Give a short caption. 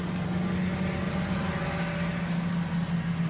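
Race pickup truck engines running at low speed, a steady engine drone.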